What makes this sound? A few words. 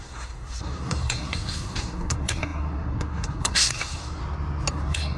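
farm animal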